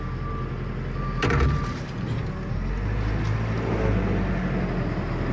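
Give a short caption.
JCB telehandler's diesel engine running steadily as its bucket tips muck into a trailer.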